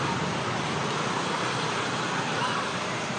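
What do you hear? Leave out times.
Steady outdoor background noise, an even rushing hiss that fades slightly, with a couple of faint clicks.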